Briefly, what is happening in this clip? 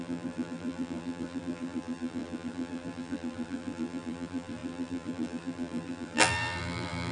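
Intoxilyzer 5000 breath-alcohol instrument running through its test sequence with a steady hum underneath.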